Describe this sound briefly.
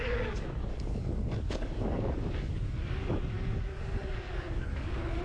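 Wind buffeting the microphone as a mountain bike rolls fast downhill, with tyre rumble over the track and a few sharp knocks from bumps and ramps.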